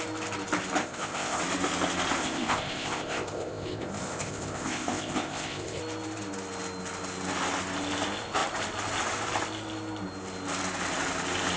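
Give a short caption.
Bissell upright vacuum running over a shag rug, sucking up deflated balloons, rubber bands and small plastic beads with a dense crackling, rattling crunch that swells and eases in waves, over the steady hum of the motor.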